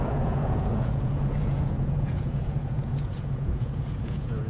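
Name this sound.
paper rustling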